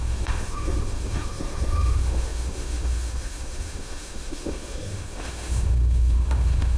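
Hand-held duster wiping a whiteboard clean, with repeated rubbing strokes across the board.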